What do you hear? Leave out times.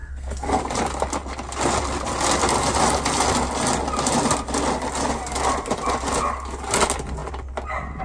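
Dry dog kibble rattling and its plastic food bag rustling as a cup is dug in for more food.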